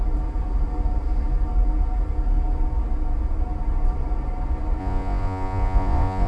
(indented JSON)
{
  "title": "parking garage shopping cart rack",
  "description": "hollow tubular rack for storing shopping carts on the top storey of an empty parking garage, rathauspassage",
  "latitude": "52.52",
  "longitude": "13.41",
  "altitude": "47",
  "timezone": "Europe/Berlin"
}